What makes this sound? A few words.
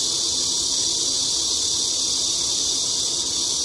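insects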